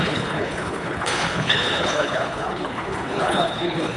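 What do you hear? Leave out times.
Table tennis balls clicking sharply off paddles and tables in irregular rallies, some hits with a short high ring, from several tables at once.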